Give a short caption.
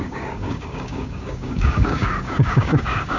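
German Shepherd panting.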